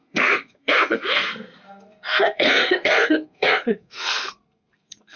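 A woman coughing in a run of short bursts into a cloth held over her mouth, with one more short cough near the end.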